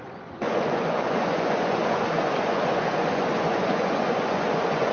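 Fast river water rushing over rocks: a loud, steady rush that starts abruptly about half a second in and cuts off suddenly near the end.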